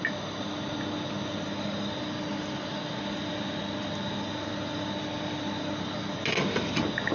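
A steady mechanical hum with a faint high whine runs under a glass pot lid being handled on a cooking pan. There is a light clink just after the start, and a few louder knocks and clinks of the lid against the pan about six and a half seconds in.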